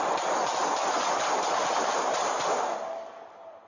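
Police gunfire: a rapid volley of shots running together into one dense, loud crackle for about three seconds, then dying away.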